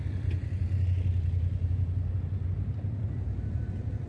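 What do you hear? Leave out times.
Road traffic.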